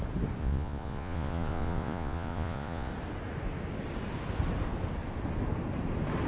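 Ocean surf breaking and washing up a sandy beach, with wind buffeting the microphone; the rush grows louder near the end.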